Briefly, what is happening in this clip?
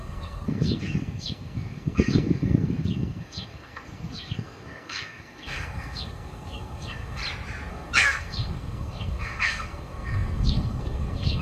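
Songbirds chirping and singing, many short high calls one after another, with stretches of low rumbling noise underneath.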